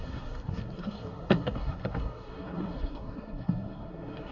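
Wind buffeting the microphone aboard a small boat at sea, over the wash of open water, with a sharp knock about one and a half seconds in and another near the end.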